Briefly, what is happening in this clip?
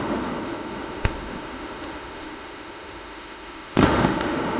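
Aerial firework shells bursting.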